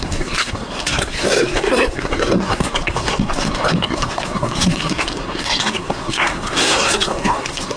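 Close-miked wet, sticky tearing of braised poultry in sauce pulled apart with gloved hands, mixed with chewing and lip smacks. It is a quick, irregular run of short clicks and squelches.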